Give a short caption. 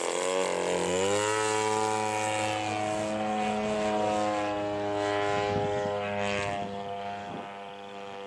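Large-scale RC aerobatic plane's 85cc gas engine and propeller in flight.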